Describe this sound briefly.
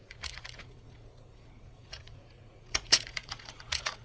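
Computer keyboard keystrokes: scattered clicks in small clusters as a command is typed into a router's command line, over a steady low hum.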